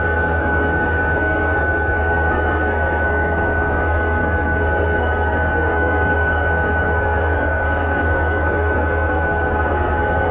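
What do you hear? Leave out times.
Diesel-electric locomotive engine running steadily: a deep drone with a steady high whine over it.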